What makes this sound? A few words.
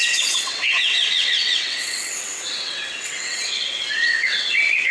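bird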